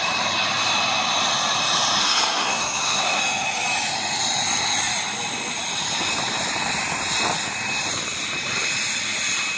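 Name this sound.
aircraft engine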